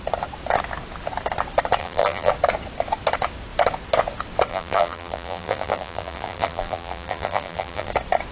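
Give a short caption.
Hard candy drops clicking and rolling against the inside of a metal Sakuma Drops tin as it is turned in the hands, in light irregular taps with a faint metallic ring.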